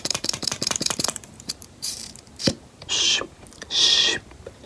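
Fast plastic clicking and tapping of mascara tubes and wands handled close to the microphone. Then a single click and a few short, hissy swishes as a mascara wand is brushed over the camera.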